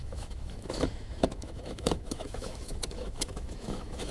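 A dark cover panel being handled and pressed into place over wiring: a scatter of light clicks and knocks, irregular and unrhythmic.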